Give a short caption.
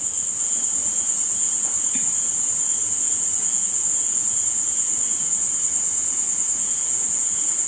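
A steady high-pitched insect trill.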